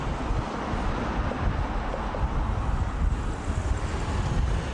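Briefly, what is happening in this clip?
Steady road traffic noise, an even wash of passing vehicles with no single event standing out.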